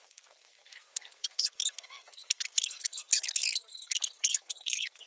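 Small birds chirping and twittering in quick high-pitched calls, few at first and growing busy from about a second in.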